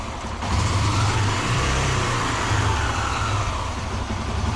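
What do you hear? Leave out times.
Yamaha YBR125's single-cylinder four-stroke engine running, not yet fully warm and on freshly changed oil, its pitch rising and falling repeatedly as it is revved.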